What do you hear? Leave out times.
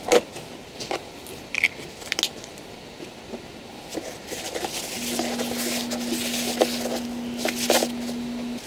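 Small parts and plastic being handled at a workbench.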